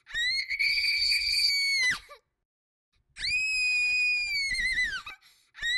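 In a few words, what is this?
scream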